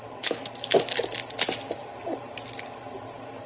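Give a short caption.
Thin plastic seal crinkling and crackling as it is torn and peeled off the lid of a cardboard ice cream pint, in a string of separate sharp crackles.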